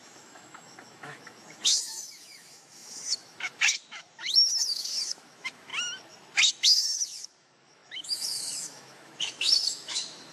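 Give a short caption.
Baby macaque crying in high-pitched distress calls.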